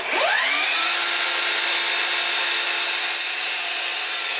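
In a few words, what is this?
miter saw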